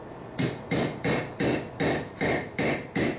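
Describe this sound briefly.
Hand hammer striking a red-hot split railroad spike on the anvil horn.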